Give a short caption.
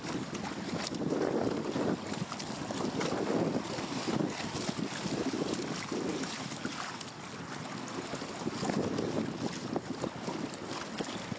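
Wind buffeting the microphone over water rushing and splashing along the hull of a Hobie Tandem Island sailing kayak under way. The noise is steady and rises and falls in uneven gusts.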